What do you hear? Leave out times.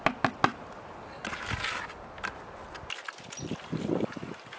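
A garden hose spray nozzle jetting water into a plastic bucket, splashing unevenly as the hardened residue is rinsed out.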